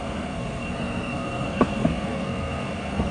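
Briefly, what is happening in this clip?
Small electric blower whirring steadily, forcing air through a steel pipe into a backyard aluminium-melting furnace.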